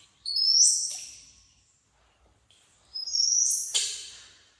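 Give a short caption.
Baby macaque screaming for its mother.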